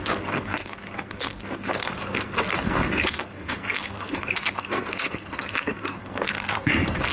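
Close-miked eating of a spicy egg omelette: chewing with wet lip smacks and many sharp mouth clicks and crackles, and fingers working into the soft omelette on the tray.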